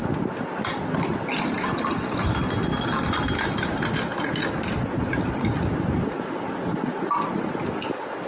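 Grape juice poured from a small steel jug into a tall glass of ice, a steady splashing fill lasting several seconds. A sharp clink near the end.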